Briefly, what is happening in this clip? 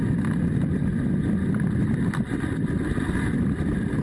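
BMW GS adventure motorcycle running along at steady speed, its engine drone mixed with wind rushing over the camera's microphone.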